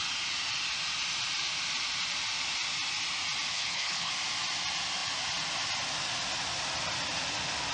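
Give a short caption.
English Electric Lightning's twin Rolls-Royce Avon turbojets running at taxi power, a loud, steady jet whine and rush.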